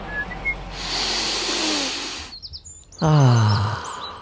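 Street ambience with birds chirping, a soft whoosh of a vehicle passing about a second in, then a loud low tone that slides down in pitch a little after three seconds.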